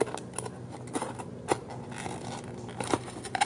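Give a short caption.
Stiff printed paper card being folded and handled.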